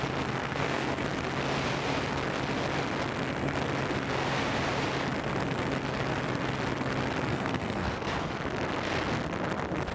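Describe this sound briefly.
Airflow rushing over the onboard camera of an Easy Glider Pro RC motor glider in flight, with the hum of its electric motor and propeller underneath.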